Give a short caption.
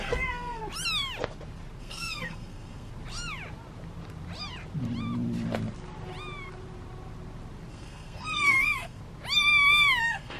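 A litter of newborn kittens mewing hungrily.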